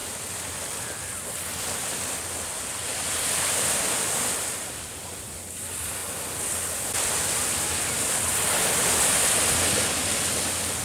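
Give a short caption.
Small sea waves breaking and washing up a sandy beach.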